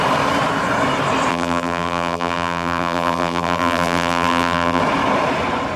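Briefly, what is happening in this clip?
Level crossing bells ringing.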